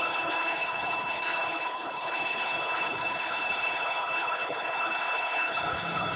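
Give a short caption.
Electric blower forcing air into a charcoal forge fire: a steady rushing hiss with a constant motor whine, the air blast keeping the coals at forging heat.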